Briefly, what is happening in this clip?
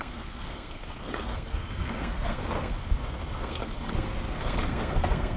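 Wind buffeting the bike-mounted camera's microphone over a mountain bike's tyres rolling on a dirt and stony trail, with scattered clicks and rattles from the bike.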